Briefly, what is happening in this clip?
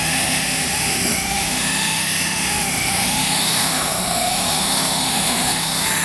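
Small engine of a homemade walk-behind meadow mower running steadily under load while its chain flails cut and shred grass.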